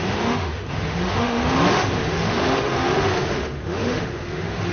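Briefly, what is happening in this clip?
Demolition derby car engines revving hard and unevenly, rising and falling over and over, as the cars push and ram one another.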